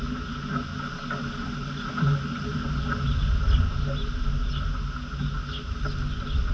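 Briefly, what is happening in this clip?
Outdoor yard ambience: a low, uneven rumble is the loudest sound, under a steady high hum and scattered faint, short bird chirps.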